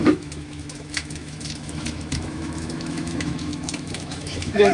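A plastic jug set down on a concrete floor with a thud at the start, then faint scattered clicks and light crackling from a small wood fire burning under a kettle.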